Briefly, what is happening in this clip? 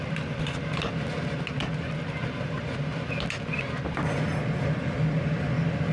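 Kimchi stir-frying in a nonstick frying pan: steady sizzling, with a wooden spatula scraping and tapping against the pan.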